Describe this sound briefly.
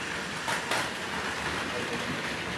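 Battery-powered Plarail toy trains running on plastic track: a steady whirring rattle of small motors and plastic wheels.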